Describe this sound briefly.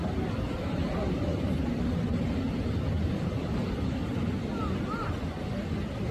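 Indistinct murmur of people talking over a steady low rumble, with no clear words.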